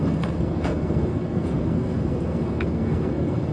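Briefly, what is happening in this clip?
A steady low rumble with wind noise on the microphone, and a few faint clicks.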